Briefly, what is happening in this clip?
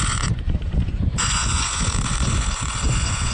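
A big-game conventional fishing reel's drag buzzing in five bursts as a hooked white sturgeon pulls line off it.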